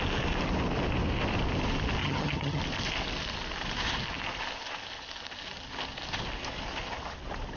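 Wind buffeting the camera's microphone and mountain bike tyres rolling over a gravel and dirt trail, with scattered rattles and clicks from the bike. The rushing fades about four and a half seconds in and builds again near the end.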